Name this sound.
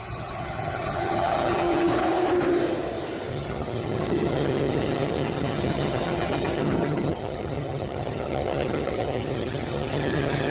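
freight train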